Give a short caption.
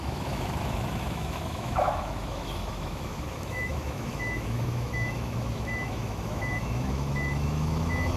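Heavy truck engines running as a convoy of trucks moves off.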